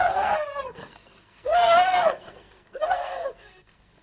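A woman screaming hysterically: three high, wordless cries, each rising and then falling in pitch.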